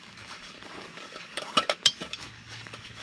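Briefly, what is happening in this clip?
Hands handling small camp gear: a canvas pouch rustling, wax paper crinkling, and small metal tins clinking as their lids are twisted and pulled off.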